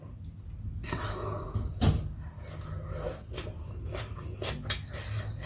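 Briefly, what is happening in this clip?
A person chewing a mouthful of papaya salad, with wet mouth clicks and smacks scattered throughout.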